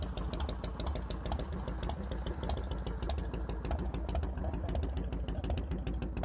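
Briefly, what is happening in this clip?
Harley-Davidson 80-inch (1340 cc) Evolution V-twin with an S&S carburetor and straight exhaust, running at idle with a thump and a lope.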